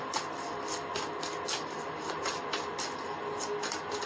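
A tarot deck being shuffled by hand, the cards slid from one hand to the other with soft, irregular flicks and clicks.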